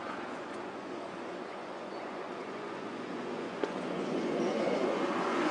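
Steady engine noise of a passing motor vehicle, growing louder from about four seconds in.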